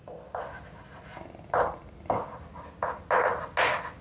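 Chalk writing on a chalkboard: about six short scratching strokes, irregularly spaced and coming faster in the second half as the words are written.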